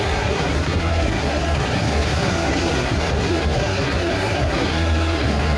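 Steady low rumble with a general background din, echoing in a large indoor truck show hall.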